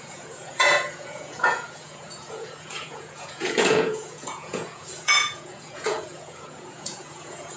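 A metal cake tin and a small steel bowl being handled and set down on a kitchen counter: about six separate knocks and clinks, the sharpest about half a second in, one with a short metallic ring about five seconds in.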